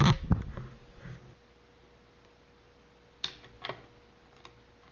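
Sparse metallic clicks as the crankshaft of a 5.9 Cummins 12-valve block is pushed back and forth against a dial indicator to check crankshaft end play: two sharp clicks a little past halfway and a lighter tick soon after. A brief knock comes at the very start, and a faint steady tone lies underneath.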